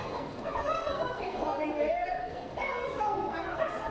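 A crowd of children's voices talking and calling out at once, many high voices overlapping.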